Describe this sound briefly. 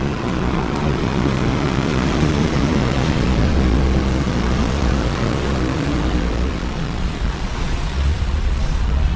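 Street traffic on a wet city road.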